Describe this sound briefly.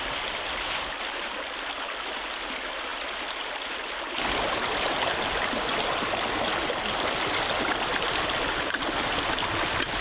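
Shallow, rocky creek flowing.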